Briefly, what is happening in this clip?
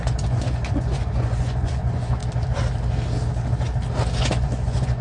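A cardboard box being cut open and unpacked: scattered scrapes, clicks and rustles of a cutter slitting packing tape and cardboard flaps being handled.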